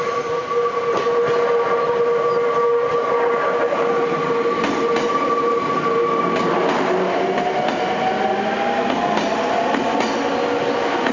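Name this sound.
electric train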